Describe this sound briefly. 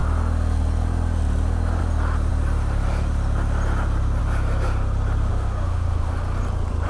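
Benelli TRK 502X parallel-twin engine running steadily as the motorcycle is ridden. The bike is not picking up, which the rider puts down to overheated clutch plates.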